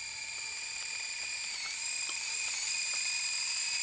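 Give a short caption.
Syma S033G RC coaxial helicopter's electric motors and rotors whining high and steady in flight, the pitch wavering slightly and the sound growing louder and softer.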